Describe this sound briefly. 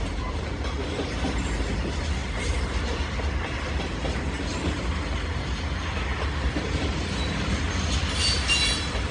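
Norfolk Southern mixed freight train's cars rolling past, a steady rumble of wheels on rail.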